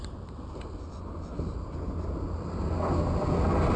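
Great Western Railway express train approaching at speed, a rushing rumble that grows steadily louder and swells sharply in the last second as it reaches the platform.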